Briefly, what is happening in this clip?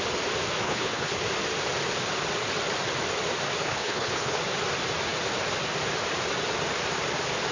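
Waterfall and stream water rushing over rocks: a steady, unbroken wash of falling and tumbling white water.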